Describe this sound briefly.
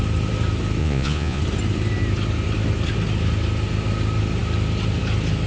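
Small petrol engines of Tomorrowland Speedway ride cars running.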